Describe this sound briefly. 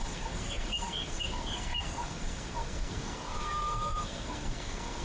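Wild birds of the South African bush calling.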